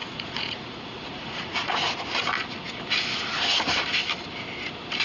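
Pages of a book being turned and handled: faint papery rustles, a cluster of them from about one to four seconds in and another near the end.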